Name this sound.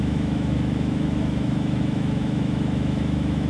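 train engine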